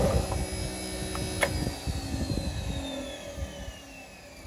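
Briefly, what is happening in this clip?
Battery-electric Snapper rear-engine riding mower, driven by a Motenergy ME-1004 DC motor, running and fading down.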